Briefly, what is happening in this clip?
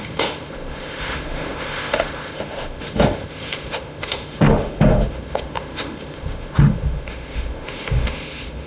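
Tarot cards being handled on a table: irregular soft snaps and taps of the cards being shuffled and laid down.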